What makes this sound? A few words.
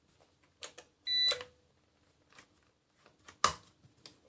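chainsaw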